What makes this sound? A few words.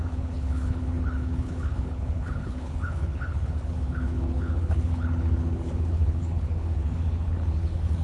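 bird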